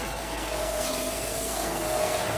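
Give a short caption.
Steady hiss of a paint spray gun coating a ship's hull.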